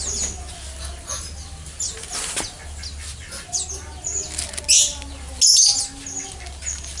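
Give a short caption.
A lovebird's wings flapping as it is caught by hand in its cage and held, with many short, high, falling chirps throughout.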